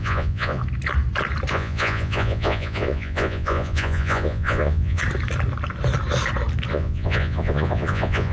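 Pug eating soft wet food from a bowl: irregular short, wet smacks and clicks of chewing and licking, several a second.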